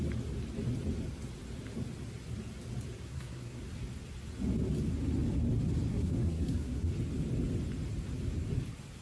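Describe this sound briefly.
Rain falling steadily.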